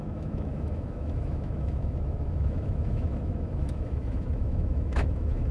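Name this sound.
pickup truck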